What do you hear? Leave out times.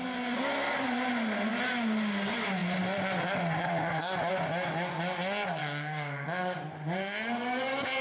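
Rally cars driven hard through a tight cone-and-tyre slalom, one after another.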